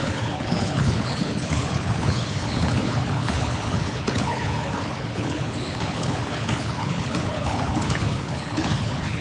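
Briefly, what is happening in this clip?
Basketballs bouncing on a hard court floor, several being dribbled at once.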